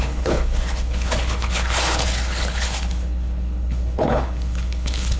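Hands opening a trading-card box and handling a stack of foil card packs: crinkling and tearing of wrapping with a few sharp clicks, a rustle about one to two seconds in, and a single thump, the loudest sound, about four seconds in. A steady low electrical hum runs underneath.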